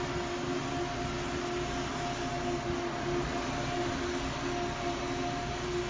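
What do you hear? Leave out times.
Gas heating torch burning steadily on a red-hot steel pipe, a continuous hiss, with a steady hum from running machinery underneath.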